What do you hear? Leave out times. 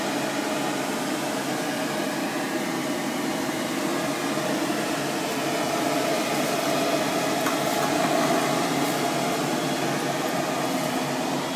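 Steady rushing noise like moving air or a running fan, with a wavering hum in it.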